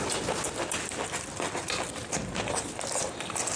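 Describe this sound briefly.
Close-miked eating by hand: chewing and mouth noises from two people with their mouths full of biryani rice, and fingers working the rice on their plates.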